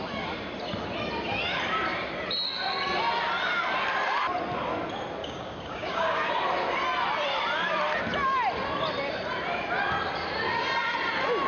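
Live sound of a basketball game in a gymnasium: sneakers squeaking on the hardwood court and the ball bouncing, over the voices of players and spectators.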